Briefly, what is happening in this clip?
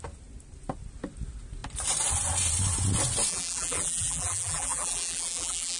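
Water running from a garden hose into a plastic mixing bucket, a steady hissing splash.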